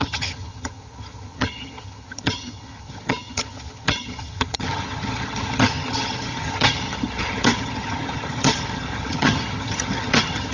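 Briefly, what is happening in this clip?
Footsteps on stone paving.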